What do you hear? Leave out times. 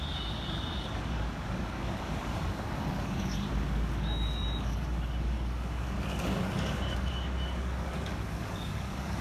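City road traffic: cars and motorcycles passing with a steady low engine and tyre rumble that swells as vehicles go by, and a high-pitched tone that comes and goes several times.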